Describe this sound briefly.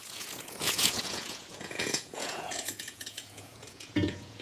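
Metal clinking and rustling as a new brake rotor is handled and fitted onto the hub.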